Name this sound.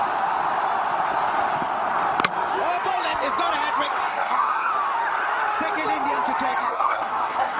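cricket crowd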